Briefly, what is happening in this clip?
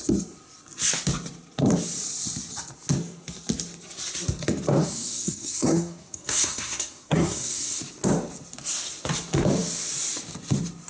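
Large hardcover books being handled and set down one after another on a tabletop: repeated knocks, with sliding and rubbing sounds between them.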